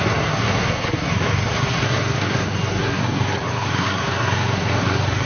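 Tuk-tuk's small engine running while under way, heard from inside the open cab: a steady low drone with a fast, even pulsing that gets a little louder about a second in.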